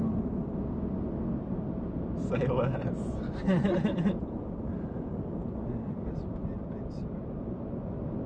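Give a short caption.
Whipple-supercharged 5.0L V8 of a 2021 Ford F-150, heard from inside the cab.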